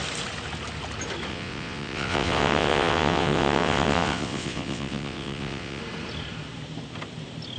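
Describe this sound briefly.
Ford F-150 pickup stuck in river-bank mud.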